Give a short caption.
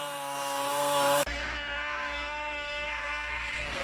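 Snowmobile engines revving hard on a steep snow hillclimb, the pitch rising and falling with the throttle.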